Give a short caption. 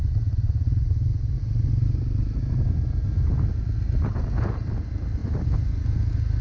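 Single-cylinder Honda dirt bike engine running as the bike rides along, heard as a steady low rumble.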